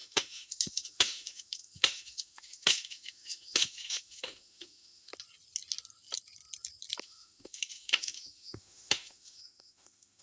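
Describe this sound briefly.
Green leaf strips crackling and tearing as they are pulled tight and knotted around wooden poles.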